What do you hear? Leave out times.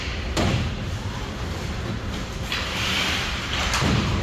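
Hockey game play.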